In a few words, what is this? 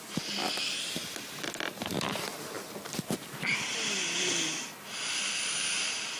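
laptop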